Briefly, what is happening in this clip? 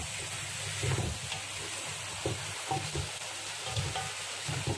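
Pieces of goat meat frying in oil with spices in a metal wok, sizzling steadily. A spatula stirs them, with irregular scrapes and knocks against the pan.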